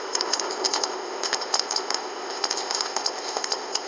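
Computer keyboard typing: irregular key clicks in short clusters with brief pauses between them.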